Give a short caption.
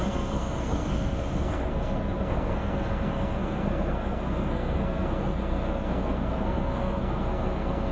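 Diesel railcar's Niigata-built engine running steadily, a low drone with a steady hum and a few light clicks.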